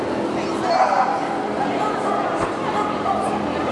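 A dog barking and yipping in short calls over the steady chatter of people in a large hall.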